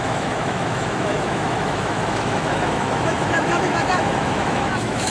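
Steady traffic noise, with road vehicles such as trucks and buses running and passing at a busy crossing.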